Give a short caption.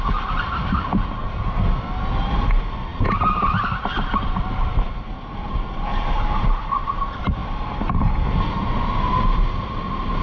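Electric go-kart motor whining: a steady high tone that sags and climbs in pitch as the kart slows and speeds up, over a low rumble, with occasional short knocks.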